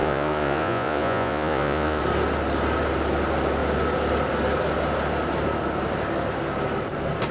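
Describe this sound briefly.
1956 Peterbilt 351's diesel engine idling with a lope after a cold start.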